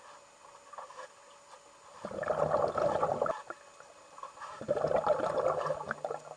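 Water churning and bubbling in two surges, each a second or more long and about two seconds apart, as the exercise ball and leg are driven through the pool water.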